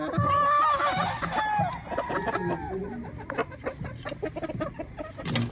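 A hennie gamefowl rooster crows once, a drawn-out call of about two seconds, loudest about a second in. Scattered clucking follows, and near the end there is a quick burst of wing flapping.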